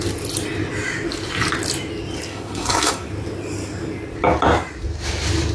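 Water being poured slowly into flour in a steel mixing bowl: faint trickling and dripping, with a few short knocks, the loudest a little over halfway through.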